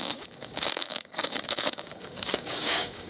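Foil wrapper of a 2012 SP Authentic golf card pack being torn open and crumpled: an uneven run of sharp rips and crinkly rustles.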